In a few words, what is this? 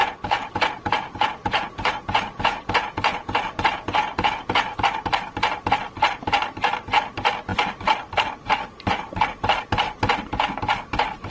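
toy mechanism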